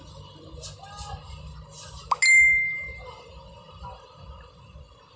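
A short click, then a single bright ding about two seconds in that rings out and fades over about a second, over a faint steady hum.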